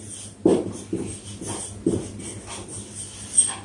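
Marker pen writing on a whiteboard: a handful of faint, short scratching strokes.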